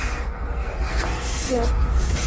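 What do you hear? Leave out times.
Footsteps and phone-handling noise while walking, over a steady low rumble of wind on the microphone.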